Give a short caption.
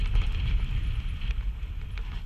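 Wind rushing over a helmet-mounted camera's microphone while a mountain bike descends a rough dirt trail at speed, with a low rumble from the tyres and frequent sharp clicks and knocks from the bike rattling over roots and stones.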